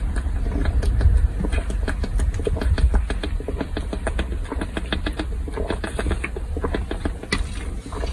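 A man gulping lemon-lime soda from a plastic bottle: a long run of soft swallowing clicks, several a second, with a sharper click near the end.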